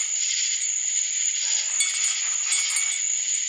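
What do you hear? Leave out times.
Chorus of night insects.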